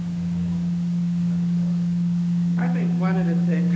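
Low feedback tone from a public-address system: one steady pitch that swells over the first second and then holds. A voice starts talking near the end.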